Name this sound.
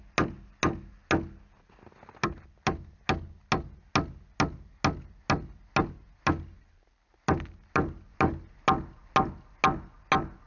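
hammer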